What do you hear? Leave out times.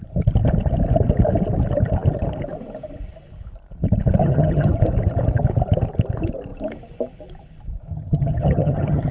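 Scuba diver breathing through a regulator underwater, in a slow repeating cycle. A short hissing inhalation alternates with a longer, louder rush of exhaled bubbles, about six breaths in all, with the later exhalations drawn out longer.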